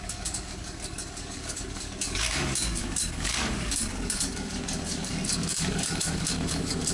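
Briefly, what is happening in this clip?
A 1963 Ford F100 rat rod's engine idling, its exhaust coming out through open vertical stacks behind the cab.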